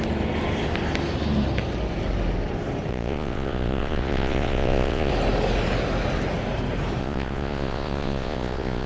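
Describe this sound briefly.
Road traffic running steadily.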